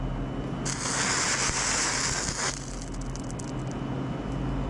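Concrete floor under the beam of a 2,000-watt laser, burning through. A loud hiss comes for about two seconds, then scattered crackles and pops. A steady low hum runs beneath.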